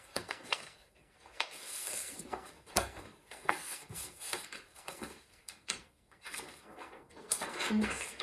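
Paper sewing-pattern sheets being pulled from an envelope and unfolded, rustling and crackling in irregular bursts, with the loudest crackle near the end.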